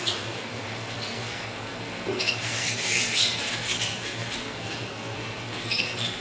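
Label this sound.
canary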